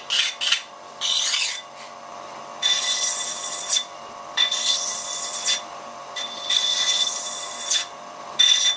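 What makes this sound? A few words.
lathe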